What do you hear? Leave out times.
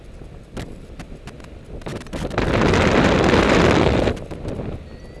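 Wind rushing and buffeting on the microphone of a paraglider in flight, with scattered short pops.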